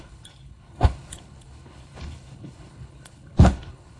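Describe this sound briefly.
Folded bundles of cotton dress fabric being lifted off a stack and set or tossed down, with five dull thumps.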